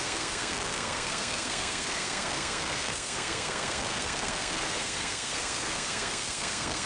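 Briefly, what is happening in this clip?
Loud, steady static-like hiss with no pauses or distinct sounds in it: overloaded noise on the recording's microphone, typical of rushing air on a camera during a fast trail ride.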